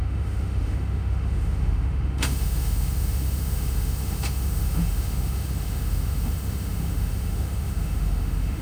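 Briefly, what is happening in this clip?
Kenworth T680 semi truck's diesel engine idling, heard from inside the cab: a steady low rumble, with a few sharp clicks over it.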